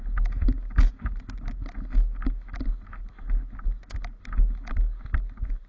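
Footsteps crunching and swishing through deep snow, about two steps a second, over a low rumble on the microphone.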